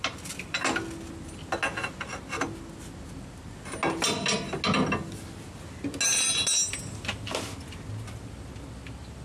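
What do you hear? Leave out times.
Scattered metallic clicks, clinks and short rattles of hand work as the electric four-wheel-drive actuator is threaded into the front differential housing and its connector refitted.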